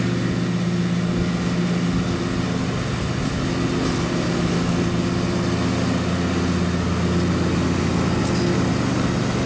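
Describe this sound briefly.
Riding lawn mower's engine running steadily as it mows, its pitch shifting slightly a few times.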